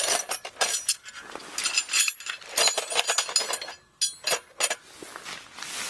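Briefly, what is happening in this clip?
Steel tool box unlatched and opened, with metal tent stakes clinking and rattling against each other and the steel box in a long run of sharp clatters.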